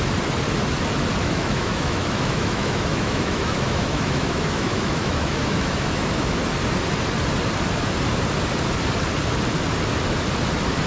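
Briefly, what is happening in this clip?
Rushing whitewater of a river cascade pouring over rocks: a loud, steady, unbroken roar of water.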